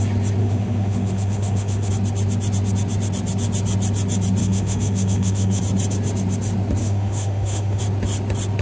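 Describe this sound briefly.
Coloured pencil scratching on hot-pressed watercolour paper in quick, short flicking strokes, over a steady low hum.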